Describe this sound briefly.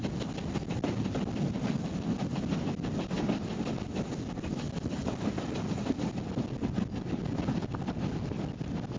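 Train carriages running at speed, heard from an open window of a steam-hauled train: wheels rolling over the rails with a dense rapid clatter, under steady rushing noise.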